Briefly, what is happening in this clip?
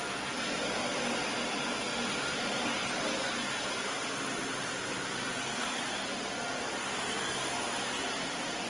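Upright Dyson vacuum cleaner running steadily as it is pushed back and forth over carpet.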